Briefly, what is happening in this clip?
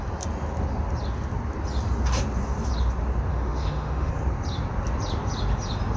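A small bird chirping repeatedly.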